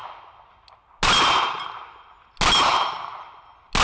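A Smith & Wesson Governor revolver firing .45 ACP hand loads, three shots about 1.3 seconds apart. Each shot is trailed by a metallic ring that dies away over about a second.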